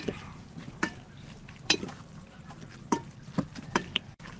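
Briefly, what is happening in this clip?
A pork skin salad being tossed in a stainless steel bowl: a wooden utensil and a hand mix shredded vegetables and sliced pork skin in dressing, with irregular clicks and taps against the bowl.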